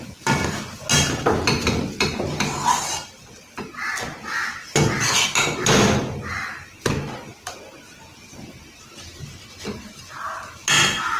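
A metal utensil mashing and stirring potatoes in a pot, scraping and knocking against the pot in irregular strokes, with a few sharper knocks.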